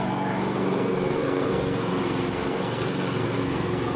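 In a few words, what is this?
lawn mower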